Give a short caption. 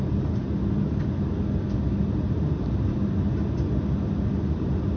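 Steady cabin drone of an Embraer 175 airliner in flight, its wing-mounted GE CF34 turbofans and the airflow making an even rush with a steady low hum.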